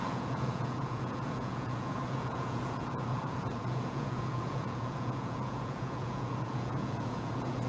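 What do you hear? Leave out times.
Steady road noise of a moving car heard from inside the cabin: a constant low engine-and-road drone with tyres hissing on the wet road.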